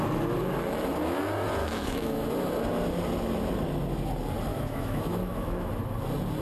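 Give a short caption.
Chevrolet Camaro IROC's 383 V8 driven hard, its revs rising and falling over and over as it accelerates and lifts, heard from inside the cabin.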